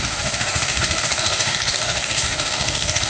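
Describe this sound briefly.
Small engine of a two-wheel hand tractor working a flooded rice paddy, running steadily at a distance. A low, gusty rumble of wind on the microphone lies under it.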